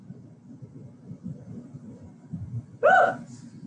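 A woman's brief vocal sound during push-ups, one short high-pitched yelp whose pitch rises and falls about three seconds in, over a low background rumble.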